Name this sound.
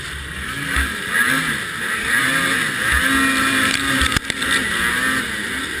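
snowmobile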